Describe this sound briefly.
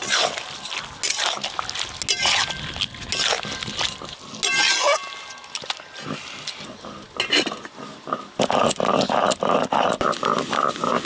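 A metal spatula stirring and scraping vegetables and fried shrimp in a metal karai, with repeated clinks against the pan and light sizzling.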